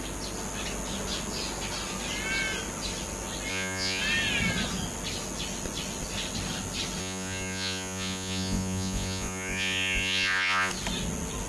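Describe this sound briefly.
Two domestic cats yowling at each other in a fight.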